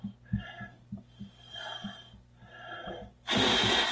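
Person blowing breath at a small sound-sensor microphone: several soft puffs about a second apart, then one strong, rushing blast near the end.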